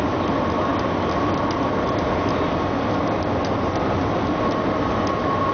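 Cabin noise of the Shanghai Transrapid maglev train accelerating at high speed, around 370–395 km/h: a loud, steady rush with a thin, steady whine running through it.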